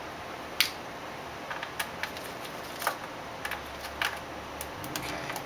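Scattered, irregular clicks and taps of a small screwdriver and the plastic access covers on the underside of a laptop being handled and unscrewed, the sharpest click about half a second in.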